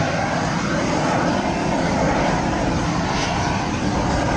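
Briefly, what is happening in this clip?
Propane shrink-wrap heat gun running steadily with a continuous rushing roar of flame, heat-welding the shrink-wrap film's bottom edge.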